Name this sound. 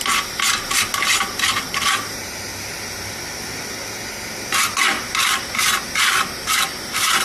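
wire brush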